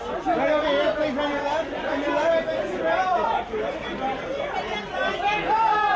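Many voices calling out and chattering over one another, too mixed for clear words: photographers shouting for a posing subject's attention. Louder near the end.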